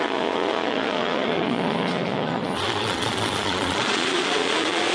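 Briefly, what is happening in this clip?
Drag race cars' engines revving hard and accelerating down the strip. The pitch climbs and drops again and again as they shift through the gears.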